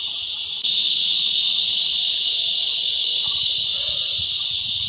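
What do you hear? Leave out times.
Cicada calling.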